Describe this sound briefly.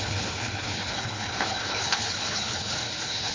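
Drum coffee roaster running: a steady motor and fan hum with a faint high whine.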